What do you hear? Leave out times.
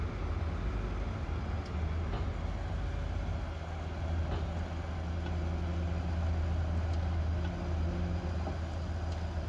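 Heavy diesel earthmoving machinery running with a steady low engine drone.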